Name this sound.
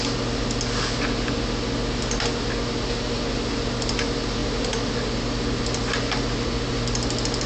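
mouse click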